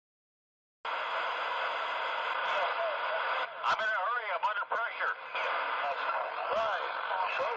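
Cobra 29 LTD Classic CB radio receiving: a steady hiss of static from its speaker starts about half a second in, with garbled, warbling voice sounds coming through the noise about two and a half seconds in.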